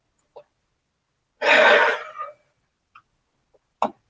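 A single audible sigh, a breathy exhale of under a second, about one and a half seconds in.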